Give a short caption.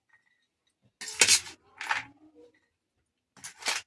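Steel spoon scraping and scooping moist salad in a stainless-steel bowl and tipping it into a glass dish: about four short scrapes.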